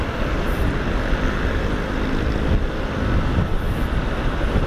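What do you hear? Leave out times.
Motorcycle engine running while riding at speed, heard together with a steady low rumble of wind and road noise.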